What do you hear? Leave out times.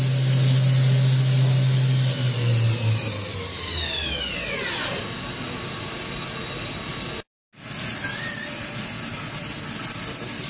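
Spindle of a Hurco BMC 4020 vertical machining center whining at high speed.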